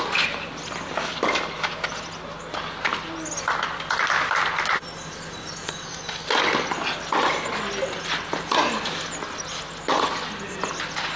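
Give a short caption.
Tennis ball struck back and forth with rackets in a rally on a clay court.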